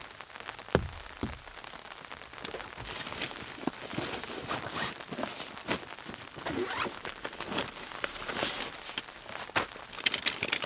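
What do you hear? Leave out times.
Rain falling on a tarp: a steady hiss with many sharp taps of drops.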